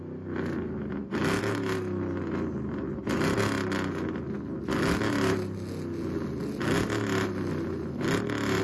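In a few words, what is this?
truck exhaust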